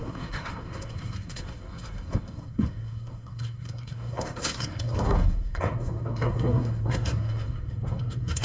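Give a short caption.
Draft-horse harness hardware (buckles, rings and hames fittings) clinking and knocking at irregular intervals as the harness is fitted and adjusted on the horse.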